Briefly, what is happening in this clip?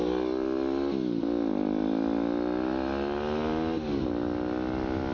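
Yamaha dirt bike's single-cylinder engine accelerating through the gears.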